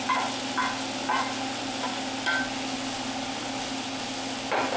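Tomatoes and green peppers sautéing in a little oil in a pan, sizzling steadily over a low hum. A utensil stirs and scrapes the pan several times, with the loudest knock near the end.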